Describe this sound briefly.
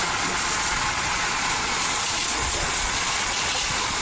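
Pump-fed high-pressure water jet hissing steadily as it sprays onto a tractor's metal body and tyres, with a few short louder spurts.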